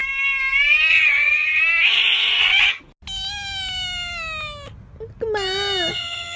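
An angry cat's long drawn-out yowl that ends in a short hiss. Then a second cat gives two long yowls, each sliding down in pitch.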